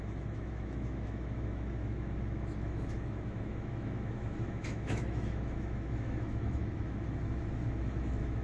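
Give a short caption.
MTR M-Train electric multiple unit pulling out of a station and running into a tunnel.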